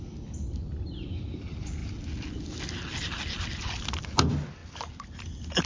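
Cast with a baitcasting reel: the spool whirs as line pays out for a second or two, then a sharp loud click as the spool is stopped and the reel engaged, followed by a few lighter clicks of the reel. A steady low rumble runs underneath.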